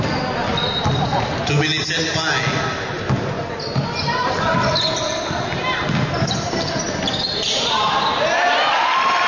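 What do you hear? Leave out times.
Basketball being dribbled during a game, with players and spectators calling out and chattering, echoing in a large sports hall.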